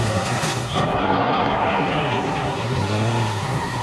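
Land Rover Discovery pulling away under heavy load with a road train in tow: engine running beneath the rumble of the heavy truck and trailer wheels beginning to roll. The sound changes abruptly about a second in to a louder, rougher rolling rumble.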